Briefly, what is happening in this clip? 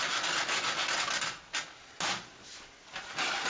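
Rough scraping and rubbing noises in two long spells.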